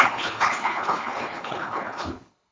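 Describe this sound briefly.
Applause from a small live audience: a couple of first claps.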